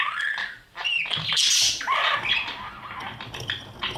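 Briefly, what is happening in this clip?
Budgerigars chirping and squawking inside a nest box.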